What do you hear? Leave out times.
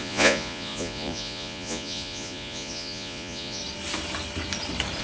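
Wooden rolling pin rolling out paratha dough on a round rolling board.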